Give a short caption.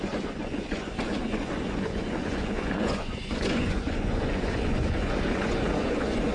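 Mountain bike rolling along a dirt trail: steady tyre noise with rattles and clicks from the bike over the ground, with wind rumble on the microphone.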